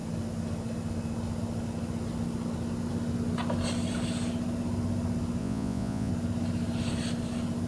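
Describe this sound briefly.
Steady low mechanical hum.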